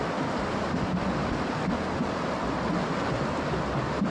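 River water rushing steadily, with a few soft low knocks.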